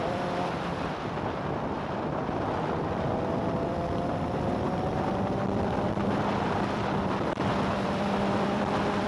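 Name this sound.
race car engine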